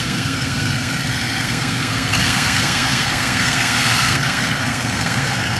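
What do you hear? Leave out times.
Vegetables sizzling in a saucepan as they are stirred.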